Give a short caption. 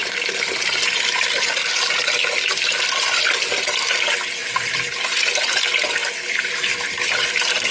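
Tap water running steadily into a steel pot of rice in a sink, rinsing the rice.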